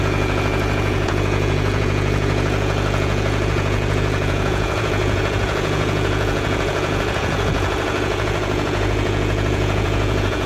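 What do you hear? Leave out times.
McCormick B-275 tractor engine running steadily under load as it pulls a plough through the soil.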